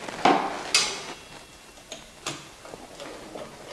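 Small metal clicks and taps of a screw, nut and thin aluminium capacitor plates being handled and fitted together: three sharper clicks in the first two and a half seconds, then a couple of fainter ticks.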